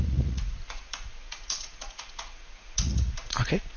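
Typing on a computer keyboard: irregular, spaced key clicks, with a brief low rumble at the start and another about three seconds in.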